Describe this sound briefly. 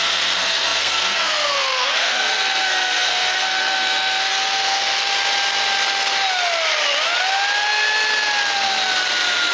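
Remington 2.0 HP electric chainsaw running continuously while cutting grooves into the rubber tread of a 40-inch TSL mud tire. Its steady motor whine sags in pitch each time the chain is pushed into the rubber and climbs back as the load eases, about half a dozen times.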